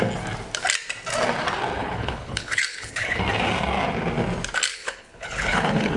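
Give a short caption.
A caulk gun squeezing out a long bead of adhesive onto a wall, the trigger pumped again and again.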